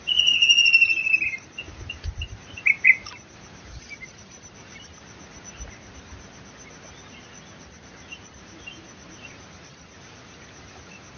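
Steady high-pitched chorus of crickets or similar insects. About half a second in, a bird gives a short falling whistle, then a couple of brief chirps a little later.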